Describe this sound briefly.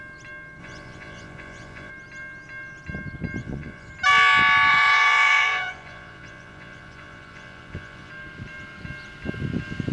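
Pacific National NR class diesel-electric locomotives hauling an intermodal freight train.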